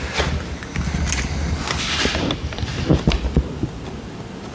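Rustling and scattered soft clicks of automotive carpet being trimmed with a razor-blade knife and handled, with a few sharper ticks about three seconds in.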